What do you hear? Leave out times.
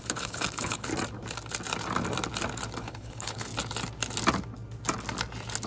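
A boot sole rolling a freshly spliced three-strand rope back and forth on rough concrete to work the splice round and tight: irregular gritty scraping and scuffing.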